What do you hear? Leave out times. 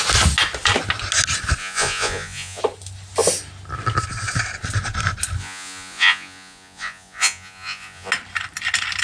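Ratcheting wrench clicking in short quick runs with metal clinks, as transmission pan bolts are turned to mount a shifter-cable bracket.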